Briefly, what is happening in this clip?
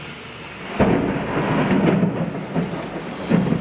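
Thunder.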